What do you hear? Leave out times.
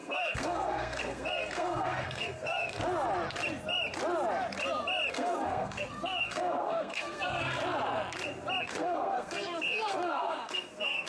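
Many men's voices shouting a rhythmic call together as they carry and bounce a Japanese portable shrine (mikoshi), the shouts overlapping without pause.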